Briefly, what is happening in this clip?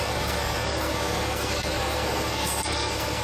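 Bell 429 helicopter's turbine engines and rotor running steadily on the ground, heard from inside the cabin, as a constant low hum with a whine over it.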